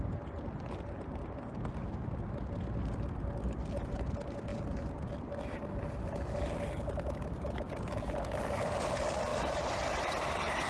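Ice skates gliding and scraping over a frozen lake, growing louder as the skater closes in and peaking just before stopping close by. A faint steady tone runs underneath.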